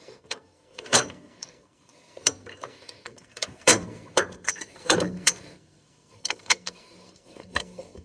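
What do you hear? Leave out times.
High-lift jack being pumped, its handle and climbing pins clacking in an irregular run of sharp metal clicks as the jack foot presses down on a tyre sidewall to break a stubbornly stuck bead off the rim.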